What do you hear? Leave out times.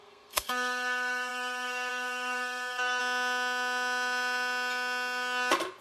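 TIG welding arc on cast bronze.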